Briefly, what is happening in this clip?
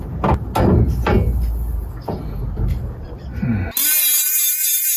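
Perforated steel mounting strips and a shelf board being handled and fitted to the truck canopy's metal side rails: a run of uneven metal clanks and knocks.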